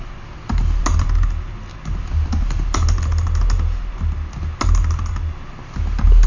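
Typing on a computer keyboard: irregular, spaced-out keystrokes entering short commands, over a low hum.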